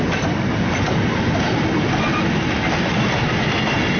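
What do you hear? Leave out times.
A 0-6-0 tank steam locomotive passes close by hauling a goods train.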